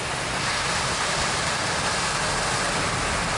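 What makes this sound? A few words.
ocean waves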